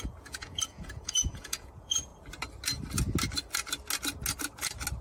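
Metal caulking gun loaded with a tube of RTV silicone, clicking as it is worked: a few scattered clicks, then a quick, even run of about five clicks a second from about halfway.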